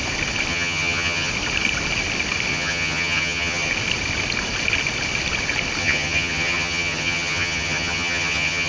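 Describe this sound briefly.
Shallow creek water running and trickling over rocks: a steady burble with many small splashy ticks.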